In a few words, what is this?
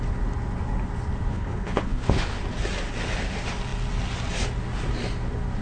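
paper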